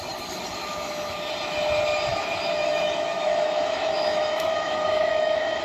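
Electric multiple unit (EMU) local train pulling away along the track, a steady whine over a rolling rumble that grows a little louder about one and a half seconds in.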